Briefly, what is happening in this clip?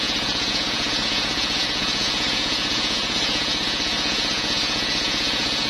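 Single-cylinder diesel engine running steadily, driving a table circular saw.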